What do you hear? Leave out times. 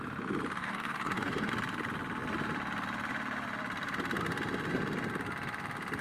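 Kubota two-wheel walking tractor's single-cylinder diesel engine running steadily.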